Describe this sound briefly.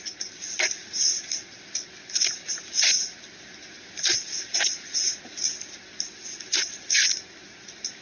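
Butter slime being pressed and kneaded by hand, giving irregular sharp sticky pops and short crackly squishes as the fingers press in and pull away, with brief quiet gaps between them.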